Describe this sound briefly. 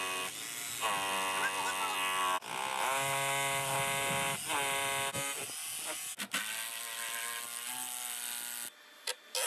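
Cordless power drill motors whining in short runs, speeding up and winding down several times with pauses between: a hammer drill boring into brick and a driver sinking Tapcon concrete screws to fasten a wooden ledger board to the wall.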